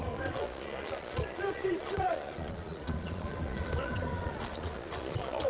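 Basketball game sound in an arena hall: a ball bouncing on the hardwood court over a steady crowd murmur with scattered voices. The sound drops out for an instant just after the start.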